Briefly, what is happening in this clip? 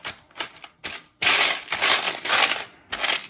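Loose plastic Lego bricks clattering as hands sift and stir through a pile of them in a clear plastic tub, sorting out the odd pieces.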